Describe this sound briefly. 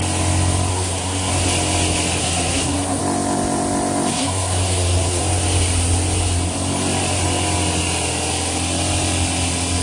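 Electric motor of a workshop power tool running steadily, its hum wavering slightly in pitch.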